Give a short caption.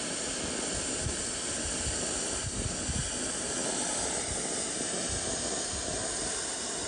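Hypertherm Powermax85 plasma cutter with a replacement hand torch cutting through 1-inch-thick steel: the steady hiss of the plasma arc and its air stream.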